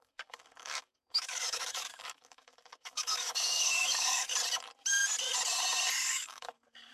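Electric stick blender puréeing a thick mix of toasted almonds, red pepper and parmesan in a tall beaker, run in three bursts of one to two seconds each with a high whine.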